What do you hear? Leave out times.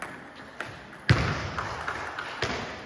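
Table tennis ball clicks and knocks echoing in a gym.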